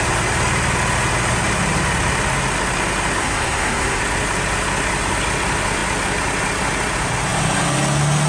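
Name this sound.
car engine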